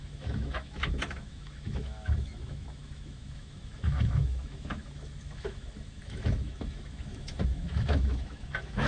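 Wind rumbling on the microphone aboard a small boat, with scattered knocks and rustling as a landing net holding a kingfish is handled on deck and the fish is lifted out.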